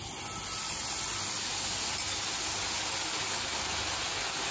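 Gram-flour batter drops falling through a perforated boondi ladle into hot oil and sizzling as they fry. The sizzle builds over the first second and then holds steady.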